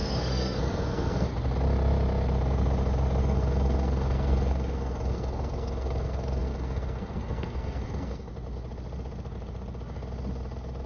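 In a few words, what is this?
go-kart engine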